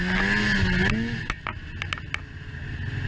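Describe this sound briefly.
Snowmobile engine running under throttle, its pitch rising and falling as the rider speeds up and eases off, over a steady high whine.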